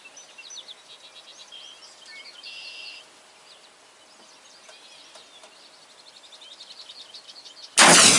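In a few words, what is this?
rifle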